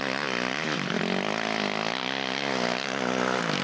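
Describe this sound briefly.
Motocross bike engine revving and changing pitch as the rider accelerates and shifts along the track.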